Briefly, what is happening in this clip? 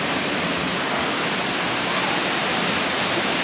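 Rushing water of a rocky mountain river.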